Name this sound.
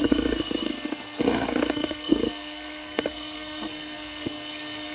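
hand mixer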